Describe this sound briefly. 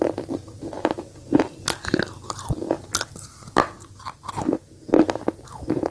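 Red slate pencil blocks being bitten and chewed right at an earphone microphone held to the mouth: sharp crunchy snaps as pieces break off, with grinding chews in between, repeating irregularly.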